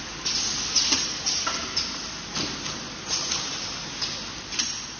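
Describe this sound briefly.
Automatic bottle filling and capping line running: a dense, irregular stream of clicks, clatters and short air hisses from the conveyor, the pneumatic filling heads and the capper working plastic water bottles.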